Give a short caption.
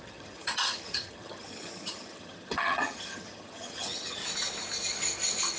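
Light clinks of a glass spice jar and spoon against a stainless steel pan.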